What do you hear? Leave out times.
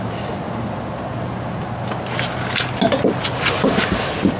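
A metal scraper blade scraping and knocking against an RV's sidewall around the city water inlet flange, working off old sealant.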